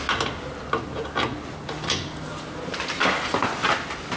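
Steel socket and long breaker bar clinking and knocking as they are fitted onto the overtightened fill plug of a rear differential: about eight sharp metal knocks and rattles, the loudest a little after three seconds in.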